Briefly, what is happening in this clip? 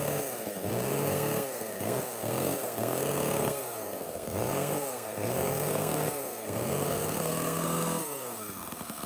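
Echo CS-305 chainsaw's two-stroke engine running after its cracked purge pump bulb has been replaced.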